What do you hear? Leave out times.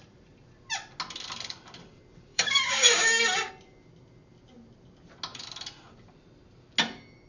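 Ratchet of a torque wrench clicking in short spells as the impeller's center bolt is snugged and torqued.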